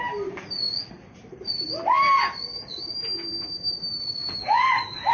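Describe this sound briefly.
Pigeon flyers calling to their circling flock: a long, shrill, high whistle that sinks slightly in pitch, and four short, loud, rising-and-falling shouts.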